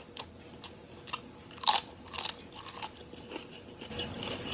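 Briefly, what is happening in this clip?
Close-up mouth sounds of biting and chewing crunchy tortilla chips.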